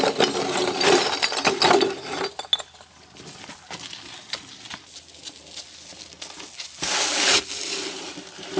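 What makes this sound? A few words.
bricks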